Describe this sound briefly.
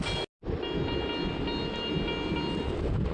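Wind rumbling on the microphone while a small spade digs and scrapes into grassy soil, with a metal detector's steady high beeping tones in the later part.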